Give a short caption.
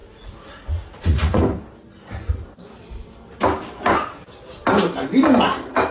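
Plates and serving dishes set down on a wooden dining table: a series of knocks and clatters.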